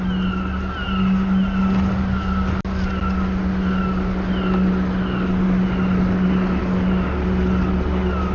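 Steady low hum of a boat's engine running at a constant speed. Over it, a short high falling chirp repeats about twice a second, and there is a single click about two and a half seconds in.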